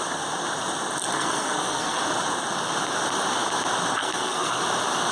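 Steady rush of running water from a small waterfall and its rock pools, with a few faint ticks.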